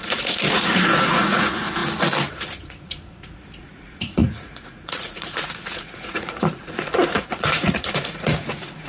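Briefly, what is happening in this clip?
Packing tape being cut and torn from a cardboard shipping box, in irregular bursts of ripping, scraping and rustling, with many sharp clicks and taps of cardboard and hands on the box.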